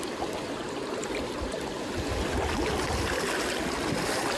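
River current running steadily, with a little faint splashing about three seconds in.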